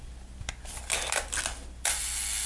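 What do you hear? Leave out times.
1960 Leica M3 cloth focal-plane shutter being tested, lens off.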